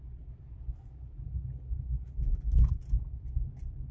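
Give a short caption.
Suzuki Carry 1.0 pickup driving, heard from inside the cab.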